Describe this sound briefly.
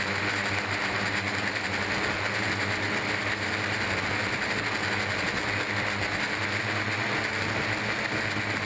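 Six brushless motors and propellers of a Y6 multirotor (three arms, coaxial motor pairs) whirring steadily, heard up close from a camera mounted on the frame. The pitch shifts a little as the throttle changes.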